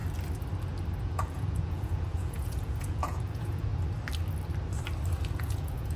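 Paneer pieces being tossed and turned in a thick tandoori marinade, with soft wet squishing and a few light clicks against the bowl, over a steady low hum.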